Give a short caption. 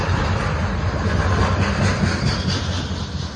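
Diesel-hauled freight train approaching and passing at speed: a steady low rumble from the GE ET44AH and ES40DC locomotives' diesel engines.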